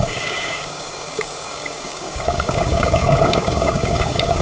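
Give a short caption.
A scuba diver breathing through a regulator, heard underwater.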